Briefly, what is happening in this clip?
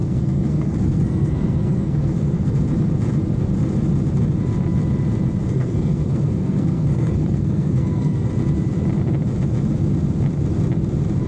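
Steady loud rumble of engine and airflow noise inside a Boeing 777-200ER's passenger cabin in flight, heavy in the low end.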